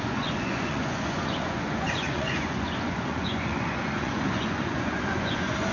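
Steady hum of distant city traffic, with short high bird chirps repeating every second or so.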